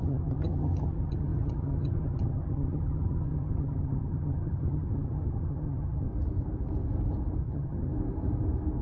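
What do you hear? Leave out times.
Inside a 2025 Toyota Camry LE hybrid.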